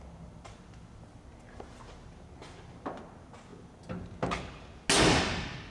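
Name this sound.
slam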